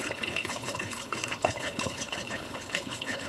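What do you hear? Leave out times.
Krups XP1020 steam espresso maker brewing: coffee sputtering and dripping from the brew head into the glass carafe with a steady hiss, a sign the boiler is still pushing the last of the water through.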